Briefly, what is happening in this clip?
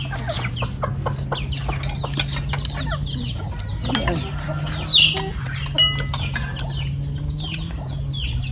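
Chickens clucking and calling, many short high calls scattered throughout, with occasional light clinks of dishes over a low hum.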